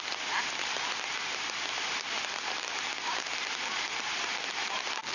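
Steady rain falling on wet ground, with many small drop ticks. Near the end, after a brief break, a truck engine is heard running.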